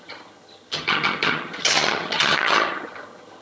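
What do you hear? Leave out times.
Table football play.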